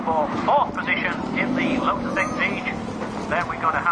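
A man's voice commentating, with rallycross car engines running steadily underneath.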